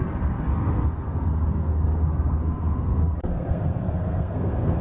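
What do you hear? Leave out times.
Road and engine noise heard inside a small car's cabin at motorway speed, a loud steady drone.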